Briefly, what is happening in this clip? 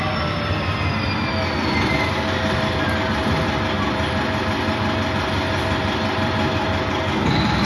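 1989 Gillig Phantom bus under way, heard from inside the cabin: its Detroit Diesel Series 50 engine and Voith D863.2 transmission drone with a whine.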